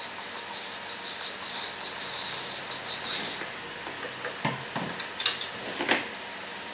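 Skirt fabric rustling and flapping in the draught of a small circulator fan, in irregular bursts over the fan's steady running noise. A few brief taps or knocks come between four and a half and six seconds in.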